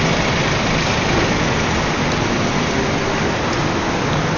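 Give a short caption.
Steady hiss of rain and wet-road traffic on a city street, with a low vehicle engine hum coming and going.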